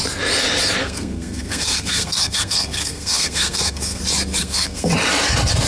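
Wire wool scrubbing the inside of a metal carburettor float bowl in quick scratchy strokes, scouring off green ethanol deposits.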